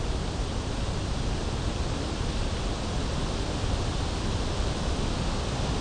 Chaumont-Gistoux, Belgique - Poplars
Wind in the poplars in the Tout-Vent street, the leaves are noisy. The name means "all the winds".
Chaumont-Gistoux, Belgium, 10 September 2016, ~12:00